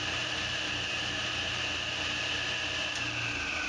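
A 10-inch table saw running at full speed with its blade spinning free, not cutting: a steady, high whine. About three seconds in the pitch begins to fall slowly as the saw is switched off and the blade coasts down.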